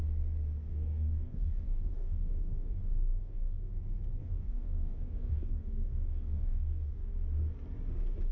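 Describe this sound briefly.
Jeep Wrangler engine running at trail speed over a heavy low rumble, its pitch rising and falling with the throttle.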